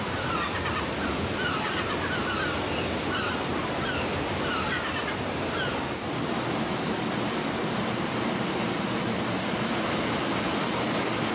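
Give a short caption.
Steady surf washing over a rocky shore.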